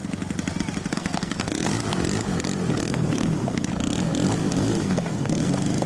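Engine of a large radio-controlled Fly Baby scale model running as it taxis on grass. Its pitch rises and falls with the throttle, and it gets louder about two seconds in.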